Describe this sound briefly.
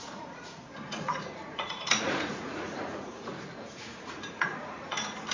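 Metal clinks and scrapes as a gear shaft is clamped in a four-jaw lathe chuck, the jaws turned tight with a chuck key.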